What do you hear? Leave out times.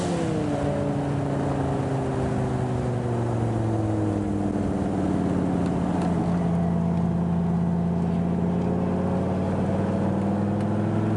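Twin-turbo Dodge Viper GTS V10 engine heard from inside the cabin.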